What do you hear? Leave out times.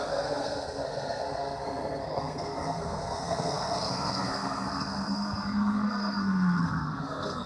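A quadcopter's four brushless motors and propellers buzzing steadily as it hovers in altitude hold, with the pitch drifting slowly up and down as the flight controller trims the throttle.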